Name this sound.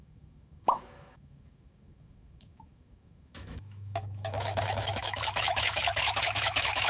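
whisk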